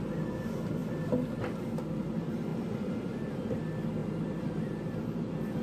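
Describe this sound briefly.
JCB backhoe loader's diesel engine running steadily under load as the backhoe arm digs, with a few sharp knocks and clatters of the bucket against the rocky soil.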